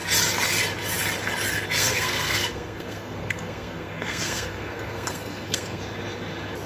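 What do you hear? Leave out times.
Steel spoon scraping and rubbing the bottom of a steel pot while stirring milk that is reducing and thickening into palkova, stirred continuously to keep it from sticking.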